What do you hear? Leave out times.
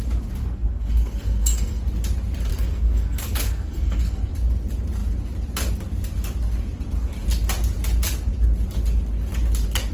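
Rattan chair frame creaking and snapping as it is wrenched apart by hand.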